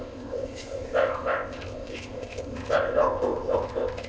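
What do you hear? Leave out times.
Dogs barking and yipping in short repeated bursts, with people talking in the background.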